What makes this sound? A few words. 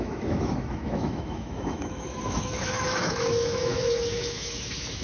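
passenger train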